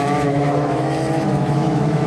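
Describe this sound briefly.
Several JAF-F4 formula race cars' engines running as the field goes by, several engines at once, their pitch rising and falling as they pass and change speed.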